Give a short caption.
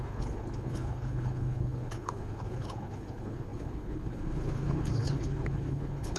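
Close-up chewing of a somewhat tough beef steak, with scattered light clicks of a fork and knife against the plate, over a steady low hum.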